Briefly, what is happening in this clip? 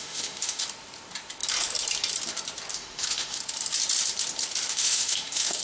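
Hands fitting a plastic tube onto a small water pump in a foil-wrapped container: crinkly rustling of aluminium foil and small clicks of handling, in irregular bursts with short lulls.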